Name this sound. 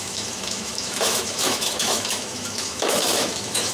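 frying food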